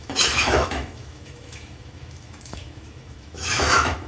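Two short, wet scrapes about three seconds apart: a spoon scooping thick prawn curry from a metal pan and dropping it into a glass bowl.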